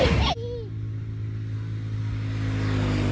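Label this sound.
vehicle engine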